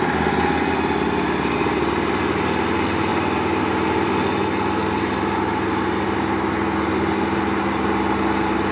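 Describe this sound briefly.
Diesel engine of a Mercedes-Benz 3836 logging truck carrying a heavy load of logs, running steadily under load.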